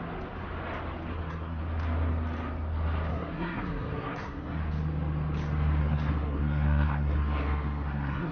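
An aircraft flying overhead: a steady low drone with a few held tones that shift slightly in pitch, growing a little louder toward the end.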